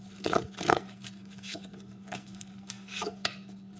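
A handful of light, irregular clicks and taps, the loudest about half a second and a second in, over a steady low hum.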